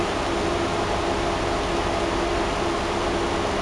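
Steady background hiss with a faint low hum: room tone with no distinct sound events.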